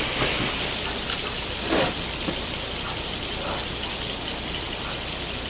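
Hand-held fidget spinner spinning freely on its bearing, a steady, even whirring hiss.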